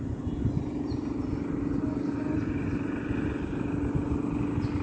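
An engine running steadily at one even pitch over a low, uneven rumble.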